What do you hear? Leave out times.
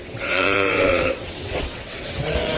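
Goats bleating.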